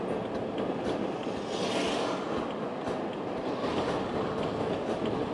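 Road and tyre noise inside a moving car's cabin as it slows and turns into a forecourt, a steady rumble with faint evenly spaced ticks and a brief hiss about one and a half seconds in.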